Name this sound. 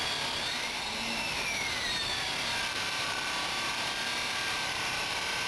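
power saw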